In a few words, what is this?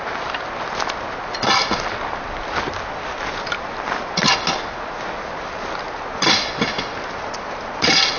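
tent pole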